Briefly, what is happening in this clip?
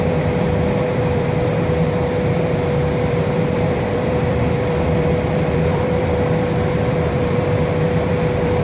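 Air bubble sheet extrusion line running.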